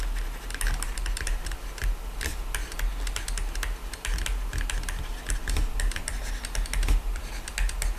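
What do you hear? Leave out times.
Stylus tapping and scratching on a tablet screen while writing by hand: a run of light, irregular clicks over a low steady hum.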